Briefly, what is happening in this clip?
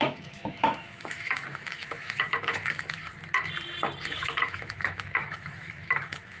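Whole spices (cumin, coriander, fennel, mustard and fenugreek seeds with dried red chillies) are tipped from a plate into a dry stainless steel kadai with a brief hiss.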